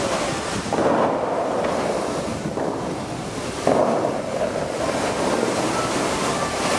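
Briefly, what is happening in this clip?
Bellagio fountain water jets rushing and spraying, with the falling water splashing back into the lake.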